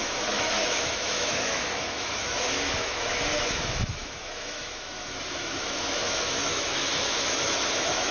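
Electric rear-wheel-drive RC drift cars running on an indoor track: a steady rush of motor whine and tyres sliding on the smooth floor, with the motor pitch wavering. A single thump about four seconds in.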